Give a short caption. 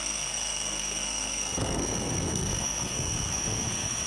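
Steady high-pitched whine of the Raptor E550 electric helicopter's motor and drive, heard from the onboard camera, with four rushing gusts of air noise over it.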